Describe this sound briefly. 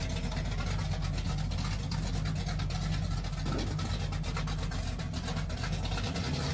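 Deep, steady rumble of a car engine running, with a low, uneven pulsing.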